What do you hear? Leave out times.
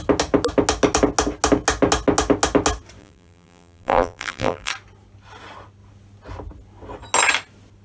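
Hammer tapping on the steel parts of a Myford ML10 lathe tailstock: a few blows.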